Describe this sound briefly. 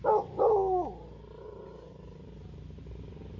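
Four-month-old Rottweiler puppy guard-barking at strangers.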